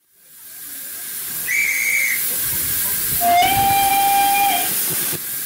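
Steam locomotive letting off steam with a loud hiss that swells up, and its whistle sounding twice: a short high note, then a longer, lower one.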